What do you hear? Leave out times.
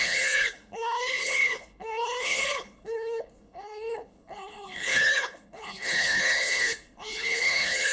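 A baby crying.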